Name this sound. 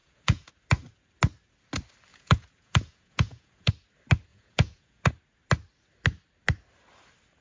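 hammering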